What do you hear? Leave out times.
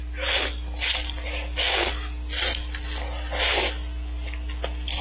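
A person slurping and chewing ramen noodles eaten with chopsticks.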